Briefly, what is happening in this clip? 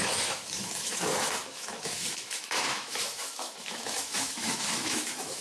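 Scissors slitting the packing tape on a large cardboard box.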